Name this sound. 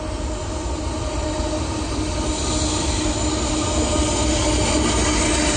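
freight train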